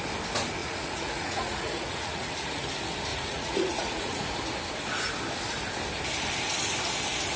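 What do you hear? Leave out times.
Several belt-driven metal-spinning lathes running together while hand-held tools press against spinning aluminium pot blanks, making a steady mechanical din with scraping hiss and occasional sharp metallic clicks.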